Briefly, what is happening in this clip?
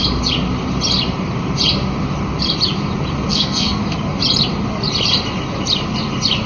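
House sparrows chirping.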